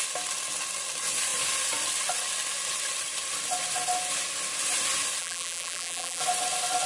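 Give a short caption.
Diced shallots and minced garlic sizzling in olive oil in an enamelled pot, stirred with a wooden spoon scraping across the browned bottom of the pot.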